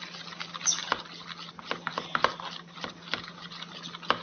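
Homemade slime being kneaded and stretched by hand: irregular small sticky clicks and pops, over a faint steady hum.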